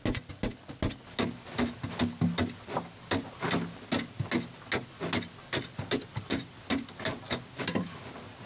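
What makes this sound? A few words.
pickaxe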